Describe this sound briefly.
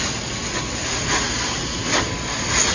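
Hot-water extraction carpet-cleaning wand spraying hot water into carpet and vacuuming it back up, a steady, loud hissing rush of suction.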